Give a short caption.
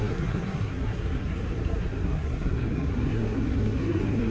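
Motorcycle engine under way on the road, revving up through the gears: the pitch climbs, drops back at each shift, and climbs again several times.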